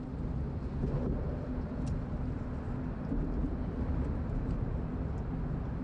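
Steady rumble of road traffic crossing the bridge overhead, with a faint low hum and a single sharp click about two seconds in.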